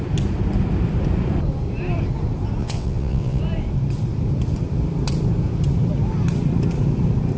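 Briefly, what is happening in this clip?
A kicked shuttlecock passed back and forth in a rally.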